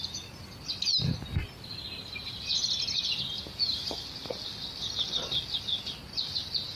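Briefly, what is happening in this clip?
Birdsong.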